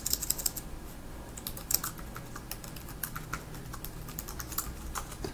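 Typing on a computer keyboard: an uneven run of quick key clicks.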